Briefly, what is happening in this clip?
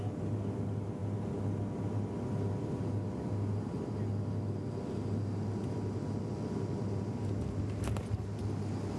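Inside the cabin of a Bombardier DHC-8 Q400 turboprop landing: the steady drone of its propellers, with a strong low hum.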